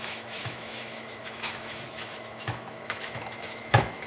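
Soft paintbrush bristles brushing across a laptop screen: a run of light, irregular rubbing strokes. A sharper knock comes near the end.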